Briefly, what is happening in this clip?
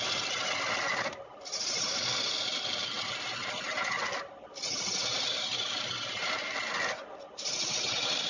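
Hand-held turning tool cutting a spinning wooden spindle on a wood lathe: a continuous rasping, scraping cut over the lathe's steady hum, with a pitch that slides as the tool moves along the profile.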